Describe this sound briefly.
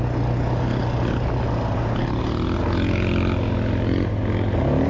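ATV (quad bike) engine running under way, heard from the rider's seat.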